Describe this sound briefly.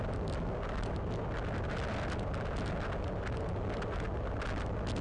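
Heavy wind buffeting on the microphone of a camera mounted on a racing road bike at speed: a loud, steady rumble that flutters constantly.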